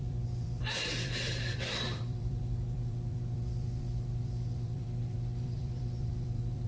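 A woman crying: a short run of three or four gasping breaths about a second in. Under it a steady low electrical hum.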